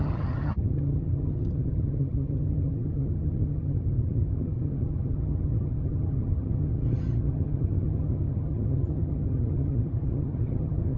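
Steady low rumble of a car driving, engine and tyre noise heard from inside the cabin. About half a second in, a higher hiss drops away abruptly, leaving only the low rumble.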